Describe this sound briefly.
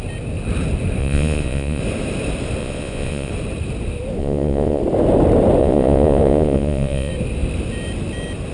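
Airflow rushing over an action camera's microphone in paraglider flight.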